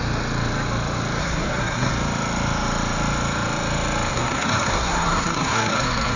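Several small portable generators running together, a loud, steady engine drone.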